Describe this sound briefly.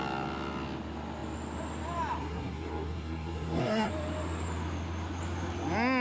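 Diesel engine of a long cargo truck pulling hard up a steep hairpin, its note rising as it gathers speed.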